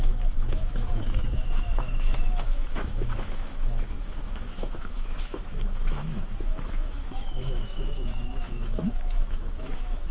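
Indistinct talk of several people in the background, with scattered clicks and footsteps on dirt over a steady low rumble. Two faint falling whistles come about one and a half seconds in and again near the end.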